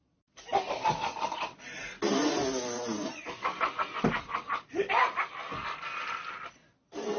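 Harsh, raspy demonic vocalizing from a person playing someone possessed, with the pitch gliding up and down. It starts after a moment of silence and breaks off briefly near the end.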